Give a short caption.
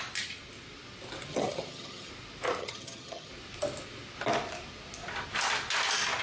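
Plastic shaker bottle and its screw cap being handled on a wooden counter.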